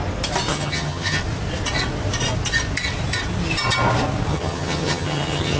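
Repeated clinks and scrapes of a metal spatula on a flat iron griddle over a steady low rumble, with voices in the background.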